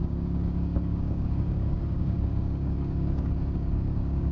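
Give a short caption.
Ducati Monster 1100 EVO's air-cooled L-twin running through a Termignoni exhaust at a fairly steady engine speed while riding.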